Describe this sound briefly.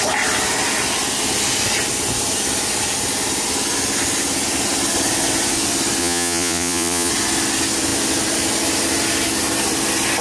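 CNC plasma torch cutting steel sheet: a steady, loud hiss of the plasma arc and its air jet over a low hum.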